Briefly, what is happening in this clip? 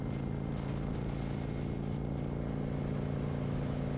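Cruiser motorcycle engine running steadily at cruising speed.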